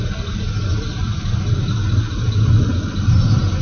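Low, uneven rumble of vehicle engines idling in a stopped queue of trucks and cars.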